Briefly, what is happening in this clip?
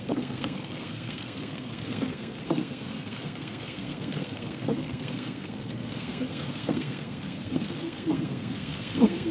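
Heavy rain on a moving car, heard from inside the cabin.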